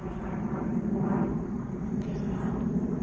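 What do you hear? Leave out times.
Steady low rumble of an airplane passing overhead, on a flight path.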